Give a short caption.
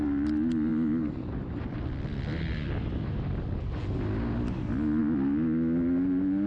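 Motocross bike engine revving hard and backing off over and over as the rider accelerates and shifts through the gears, heard from on the bike itself, with occasional short knocks.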